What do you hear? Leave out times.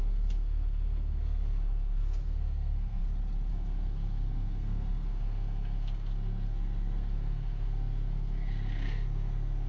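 Work truck's engine and drivetrain running steadily as it is driven, heard from inside the cab as a loud, constant low rumble.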